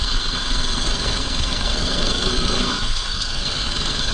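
Bajaj Pulsar RS200's single-cylinder engine running at low speed on a rough gravel track, under a steady hiss. The engine note drops about three seconds in.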